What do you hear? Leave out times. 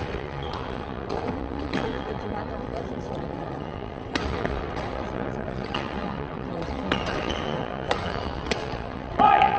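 Badminton being played in a gym hall: repeated sharp racket strikes on the shuttlecock and short squeaks of shoes on the hard floor, with voices echoing in the hall.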